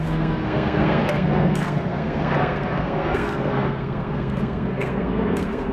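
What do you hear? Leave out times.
A metal spatula scraping and tapping in a cast iron wok of simmering curry, with a few sharp clicks scattered through. Under it runs a steady engine drone whose pitch shifts up and down.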